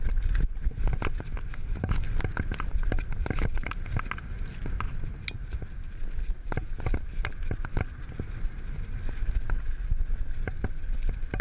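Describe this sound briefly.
Mountain bike riding fast down a dirt forest trail: a constant low rumble of tyres and wind on the mic, with frequent sharp rattles and knocks from the bike over bumps.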